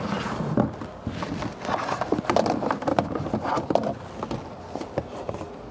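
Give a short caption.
A plastic wash basin being taken out of a plastic bedside drawer, with irregular scraping and rustling and several sharp plastic knocks.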